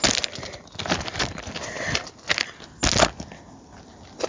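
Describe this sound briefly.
Irregular crunching steps on loose railway ballast stones, with dry twigs and brambles rustling and crackling as someone pushes through undergrowth; a few sharper crunches stand out.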